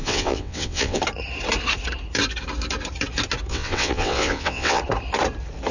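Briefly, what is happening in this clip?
Hands fumbling among wiring and plastic air lines behind a truck's dash: irregular clicks, taps and rustles, with a steady low rumble underneath.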